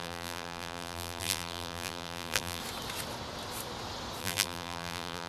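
Shovel digging into soil: a few separate sharp strikes and scrapes of the blade going into the dirt, the last two close together.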